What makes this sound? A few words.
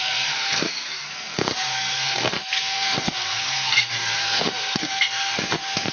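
angle grinder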